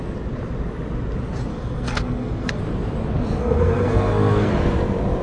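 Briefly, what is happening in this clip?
Street traffic with a car passing close by.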